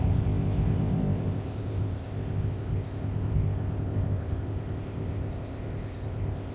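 Distant city traffic: a steady low rumble, a little louder in the first second or so.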